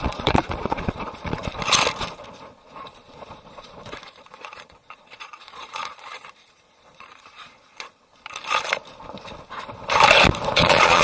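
Rough scraping, rubbing and knocking right at a jostled waterproof camera as it moves along a dirt and leaf-litter trail. It goes quieter in the middle, then a loud rough rubbing starts near the end and lasts about two seconds.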